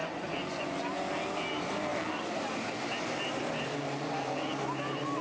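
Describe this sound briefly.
Several Heritage F2 stock cars with Ford side-valve engines racing together, their engines revving up and down in pitch as they come past and away through the corners.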